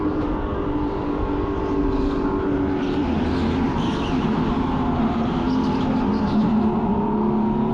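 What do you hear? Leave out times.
Racing go-kart at speed, its motor drone rising and falling in pitch as it speeds up and slows through the lap.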